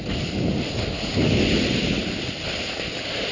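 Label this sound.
skis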